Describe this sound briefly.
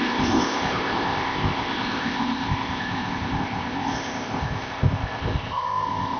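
Virgin Pendolino (Class 390) electric train rolling along the platform: a steady rumble and hiss of wheels on rail.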